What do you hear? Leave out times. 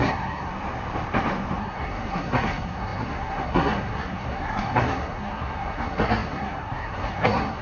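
Running sound inside a JR East E233-5000 series electric multiple unit's motor car (MoHa E232) at steady speed.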